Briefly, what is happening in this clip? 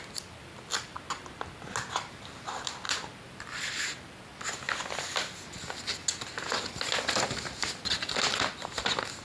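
Paper and a small kraft-cardboard box being handled by hand on a tabletop: irregular rustles, crinkles, scrapes and light taps as the box is handled and a paper label pressed onto it.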